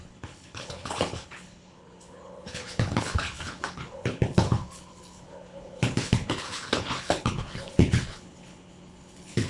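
Kittens' paws and claws scrabbling and tapping on a wooden floor as they pounce at a feather wand toy, in four bursts of rapid clicks and scuffs.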